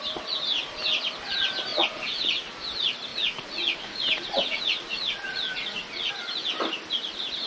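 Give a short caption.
A group of birds peeping constantly.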